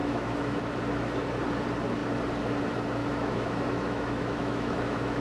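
Steady drone of aquarium equipment: a constant hum over an even hiss of running air pumps and bubbling water.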